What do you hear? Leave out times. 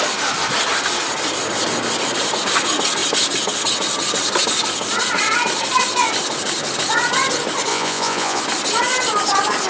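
A Tosa-style kitchen knife blade being stroked back and forth on a wet whetstone.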